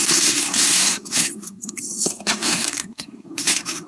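A chunky metal-link necklace with acrylic beads rustling and clinking as it is handled and straightened on a table: a dense rustle in the first second, then scattered small clicks.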